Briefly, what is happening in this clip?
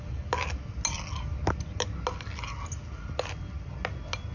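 Knife chopping food on a cutting board.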